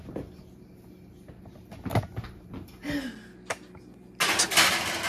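Gas range oven door and a metal baking pan being handled: a few scattered knocks and clunks. About a second before the end comes a loud rushing noise lasting about a second.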